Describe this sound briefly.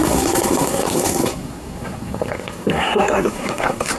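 Close-up eating sounds of cold ramen noodles being slurped and chewed.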